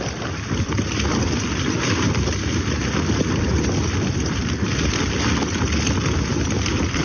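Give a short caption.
Gale-force wind buffeting a Hilleberg tent, heard from inside: a continuous rushing roar with the fabric repeatedly flapping and snapping in the gusts.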